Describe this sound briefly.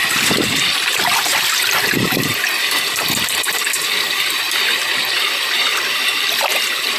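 Water trickling and splashing in a fish tank as a landing net is worked through it, with a few louder splashes and scattered small knocks.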